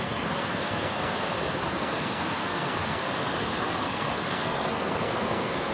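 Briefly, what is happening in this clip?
Small two-tiered waterfall in a rocky mountain stream: a steady, even rush of water pouring over the ledges.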